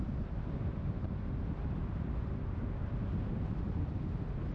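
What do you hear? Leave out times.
Wind rushing over the microphone of an electric scooter in motion, with road and traffic noise.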